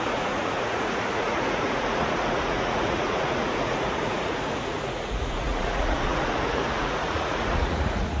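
Steady rush of a river pouring over rocks and a small weir at a waterfall. From about five seconds in, gusts of wind buffet the microphone with a low rumble.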